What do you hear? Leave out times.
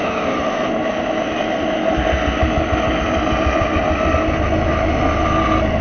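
Benchtop band saw running steadily and cutting a curve through a mahogany board, its motor hum mixed with the blade's cutting noise.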